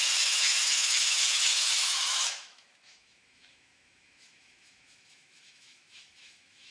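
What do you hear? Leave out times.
Cordless drill spinning a sanding disc against the inside of a turned ash bowl.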